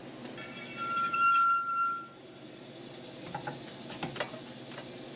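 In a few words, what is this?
drill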